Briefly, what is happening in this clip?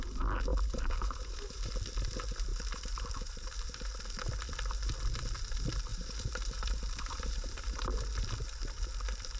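Muffled underwater water noise picked up by a submerged camera: a steady low rumble with irregular gurgles and short knocks.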